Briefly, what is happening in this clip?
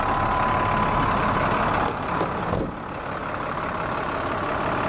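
Diesel engine of a 2008 International 7400 plow truck idling steadily.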